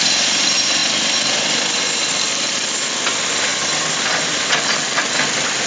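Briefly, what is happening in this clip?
Demolition-site machinery noise.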